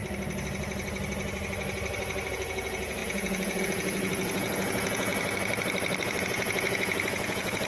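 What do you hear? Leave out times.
Selkon two-cylinder air compressor, belt-driven by a 7 HP electric motor, running steadily with a fast, even pulsing.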